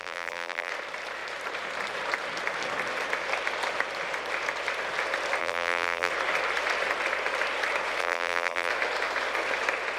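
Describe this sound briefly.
Large audience applauding.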